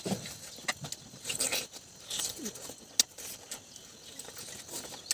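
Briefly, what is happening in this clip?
Close-up chewing and lip-smacking as a man eats rice and meat curry by hand, with many short wet clicks coming irregularly throughout.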